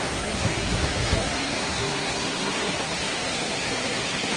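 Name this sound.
waterfall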